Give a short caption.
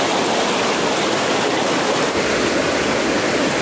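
Small, shallow forest stream running over rocks and around a jam of sticks and dead leaves: a steady wash of flowing water.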